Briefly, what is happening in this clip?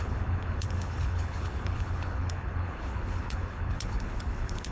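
Wood fire burning in a metal fire bowl, the logs giving several sharp crackles and pops at irregular intervals over a steady low rumble.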